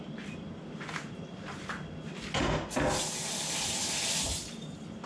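Two sharp knocks, then a kitchen faucet running briefly for about a second and a half before it is shut off.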